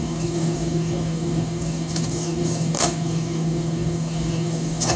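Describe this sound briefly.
Plastic surprise egg handled and snapped open by hand: scattered small clicks and taps of plastic.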